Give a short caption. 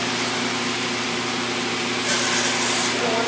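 Gas-fired crucible furnace for melting bronze running.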